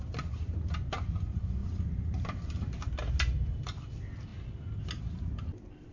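Hand working pabda fish through a salt, turmeric and oil rub in a stainless steel bowl: irregular clicks and taps of fingers and fish against the steel, over a low rumble.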